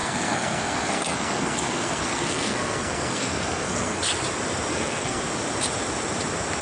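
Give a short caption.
Shallow, stony river flowing: a steady rush of water, with a few short sharp clicks scattered through it.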